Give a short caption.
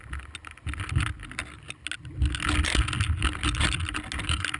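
Muffled underwater sound picked up through a camera housing: a low rumble of moving water with many knocks and clicks, over a faint steady hum.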